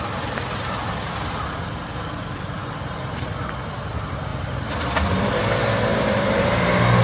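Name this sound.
motor vehicle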